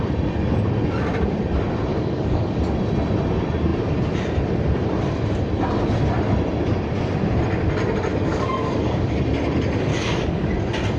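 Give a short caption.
Empty oil tank cars of a freight train rolling past close by: a steady rumble of steel wheels on rail with clickety-clack over the rail joints. A few sharp metallic clanks stand out.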